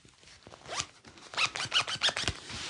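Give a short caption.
Gloved hands rubbing and patting down clothing in a body search.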